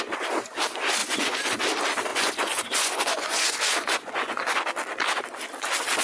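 Footsteps crunching on a dry gravel-and-dirt path, an irregular run of scuffs and crackles.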